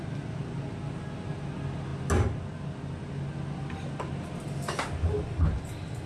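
Kitchen clatter as oil bottles are handled and set down beside a gas stove: one sharp knock about two seconds in, then a few lighter clunks, over a steady low hum.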